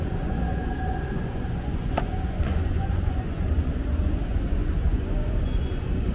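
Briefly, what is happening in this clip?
City street traffic with a steady low rumble.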